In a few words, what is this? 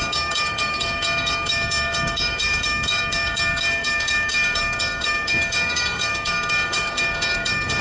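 crossing bell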